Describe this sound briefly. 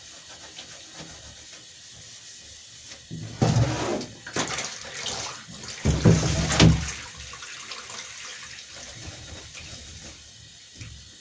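A sponge scrubbing a soaped rabbit-cage tray, with water running from a bath tap.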